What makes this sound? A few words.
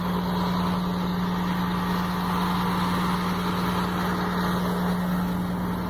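truck engine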